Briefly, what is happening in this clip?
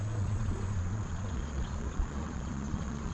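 Steady riverside ambience: the even rush of a river's current over shallow rocky riffles, with a constant high, thin insect drone over it.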